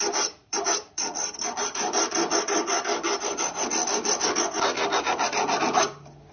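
Round file rasping against the freshly cut steel muzzle of a sawed-off 12 gauge double-barrel shotgun, beveling the sharp inside edge in quick, light back-and-forth strokes, several a second. The filing stops about six seconds in.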